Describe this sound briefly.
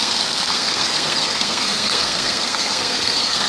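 Chicken curry with beaten egg poured over it sizzling in a hot pan: a steady, even hiss.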